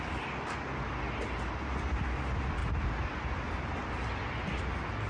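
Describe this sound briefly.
Low rumble of wind on the microphone over faint outdoor background noise.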